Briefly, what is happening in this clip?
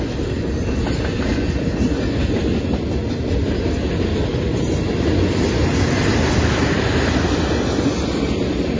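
Freight cars of a long mixed freight train rolling past close by: a steady rumble of steel wheels on rail with clicking over the rail joints.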